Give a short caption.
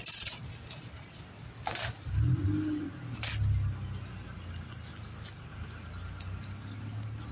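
Seeds rattling, clicking and crunching as a small flock of American goldfinches peck and rummage through a tray of mixed seed close to the microphone, in irregular bursts.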